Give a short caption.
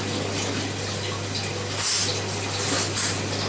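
A man sipping and tasting beer: about half a dozen short wet mouth sounds of sips, swallows and lip smacks, and the glass set down on the table, over a steady low hum.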